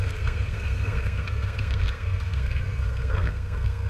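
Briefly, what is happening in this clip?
Ford 7000 tractor's four-cylinder diesel engine running as it tows an empty farm trailer, under a steady deep rumble from the trailer. The trailer body gives about five loud bangs over bumps.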